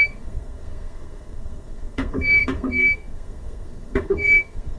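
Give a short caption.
GE Adora washing machine's control panel beeping as its buttons are pressed to set and start a normal cycle. Each short, high beep comes with the click of a press.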